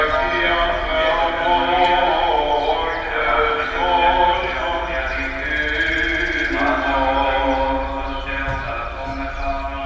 Fournes, Crete, street, church
morning mass in nearby chuech
Fournes, Greece, 26 April 2019